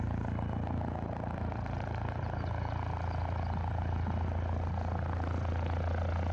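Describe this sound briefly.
Rescue helicopter approaching to land, its rotor and turbine noise growing gradually louder as it comes overhead, over a steady low rotor hum.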